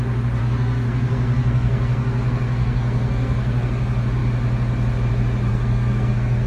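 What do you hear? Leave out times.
Steady low machine hum of a motor or fan running.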